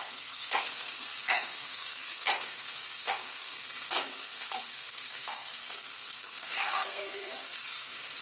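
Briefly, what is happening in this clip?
Okra and tomatoes sizzling in oil on a flat griddle, a steady hiss.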